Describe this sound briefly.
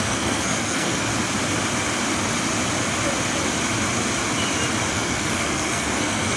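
Water pouring over a low concrete weir, a steady, even rushing.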